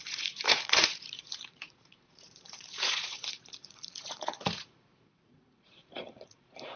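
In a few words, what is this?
card wrapper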